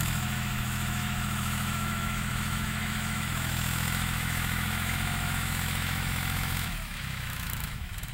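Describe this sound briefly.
John Deere 5045 tractor's three-cylinder diesel engine running steadily while the tractor pushes soil with a blade, heard faintly from a distance.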